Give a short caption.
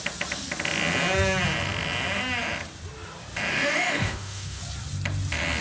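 Garden hose spray nozzle spraying water onto a horse and wet concrete, a steady hiss that swells and dips as the spray is moved.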